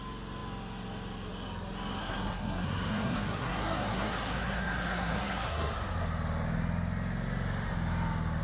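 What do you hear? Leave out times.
Steyr-Puch Haflinger's small air-cooled flat-twin engine working hard off-road, its revs rising and falling as it climbs through mud.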